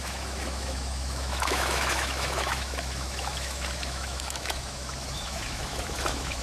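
Small waves lapping and sloshing against the shoreline rocks, swelling to a louder splash about one and a half seconds in, over a steady low rumble.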